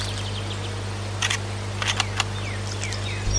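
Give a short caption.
Birds chirping in short falling notes over a steady low hum, with a few sharp clicks.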